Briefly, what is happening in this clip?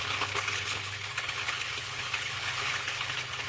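Choi sum sizzling in hot oil in a frying pan while it is stirred and turned, with light clicks of the utensil against the pan, over a steady low hum.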